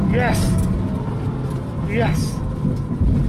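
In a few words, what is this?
car engine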